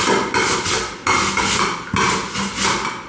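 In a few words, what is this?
grater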